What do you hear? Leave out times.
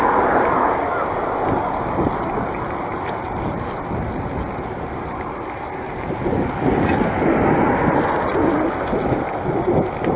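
Wind and road noise on a handlebar-mounted camera while riding a bicycle.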